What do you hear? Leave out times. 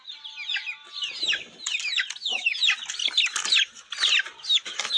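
Chatter of caged birds: budgerigars chirping and warbling.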